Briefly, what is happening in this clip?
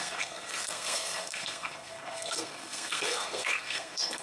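Chopsticks and spoons clicking and tapping against bowls and plates during a meal, a string of light irregular clinks.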